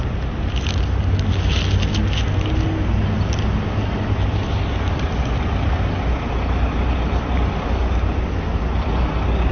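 City street traffic: a steady low rumble of cars and buses on the road alongside, with a few light clicks in the first few seconds.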